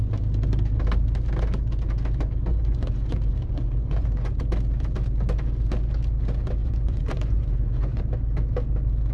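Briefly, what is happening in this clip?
Rain falling, with many individual drops ticking irregularly over a low steady rumble.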